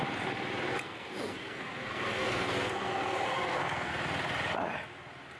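A small engine running loudly with a fast, even pulsing. It eases off about four and a half seconds in and comes up again near the end.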